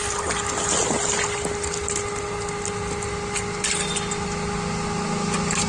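A motor runs steadily in the background, a hum with a few fixed tones that grows stronger from about halfway. Over it come scattered small splashes and clicks of feet and hands in shallow water and a wet woven basket.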